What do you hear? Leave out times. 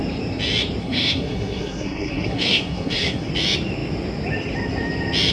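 Long-tailed shrike calling with short, sharp notes in irregular bursts of a few at a time, over a faint steady insect hum.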